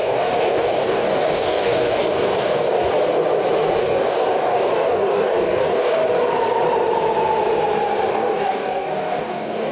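A BART rapid-transit train pulling into a station and slowing alongside the platform, with loud, steady wheel and rail noise. In the second half a whine falls in pitch as the train brakes.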